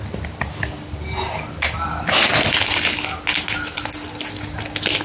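A homemade folded-paper blind box packet crinkling and rustling as it is handled and opened by hand, loudest about two and a half seconds in.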